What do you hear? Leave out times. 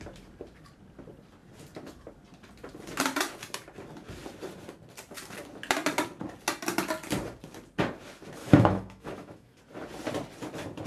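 Brown kraft paper crinkling and rustling in irregular bursts as it is folded and pressed around a cardboard box.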